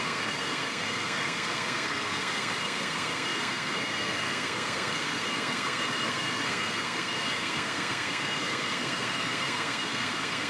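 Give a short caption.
GE LM2500 marine/industrial gas turbine running steadily while warming up at low power, heard at the intake: a loud, constant rush of air with a high whine.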